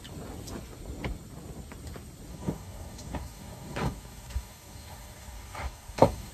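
Light clicks and knocks of a seasoning bottle, its cap and a small measuring spoon being handled over a pan, with one sharper knock about five and a half seconds in.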